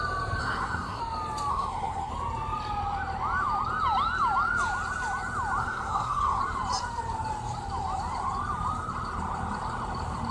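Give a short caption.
Emergency-vehicle siren wailing.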